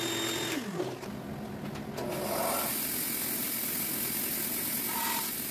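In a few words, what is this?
bandsaw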